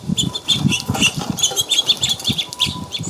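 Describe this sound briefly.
Small songbirds at a seed feeder.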